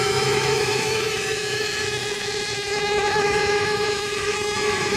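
Radio-controlled racing boats running flat out across the water: a steady, high-pitched engine whine that holds one pitch, with overtones from more than one boat.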